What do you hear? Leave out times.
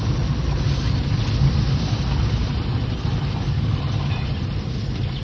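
Car heard from inside the cabin while driving.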